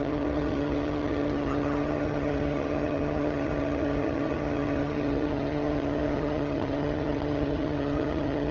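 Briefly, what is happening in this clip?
Steady electrical hum of an aquarium pump, several fixed tones over a low rumble, unchanging throughout.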